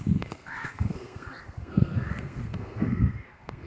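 A bird calling several short times, with a few thin held tones near the end, over repeated low rumbling bursts of noise on the microphone.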